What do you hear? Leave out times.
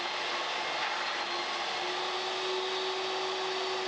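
Vacuum cleaner running steadily.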